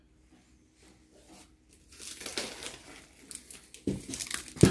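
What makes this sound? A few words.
cardboard box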